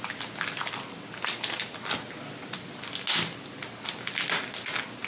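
Plastic packaging of scrapbook embellishments crinkling as the packs are picked up and shuffled, in a handful of short, sharp rustles, the loudest a little past halfway.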